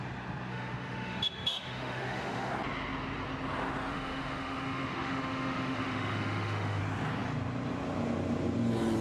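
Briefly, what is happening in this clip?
Vintage Eastern Bloc motorcycles and small cars passing one after another on a road, their engine sounds rising and fading as each one goes by.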